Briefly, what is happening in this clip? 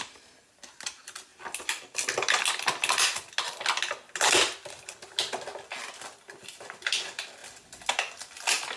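Hard plastic clattering, clicking and crinkling as a Bakugan toy and its packaging are handled.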